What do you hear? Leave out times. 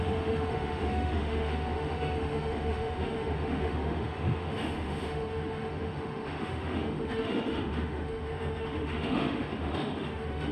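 Freight train of BTPN bogie tank wagons rolling past, a continuous rumble of steel wheels on the rails that slowly grows quieter, with scattered sharp wheel clacks.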